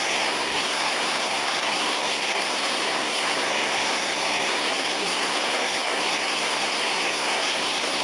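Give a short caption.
Water rushing steadily down a fish ladder, a loud and even cascading rush with no change in level.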